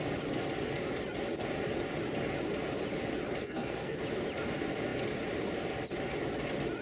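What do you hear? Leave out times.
Northern cardinal nestlings begging.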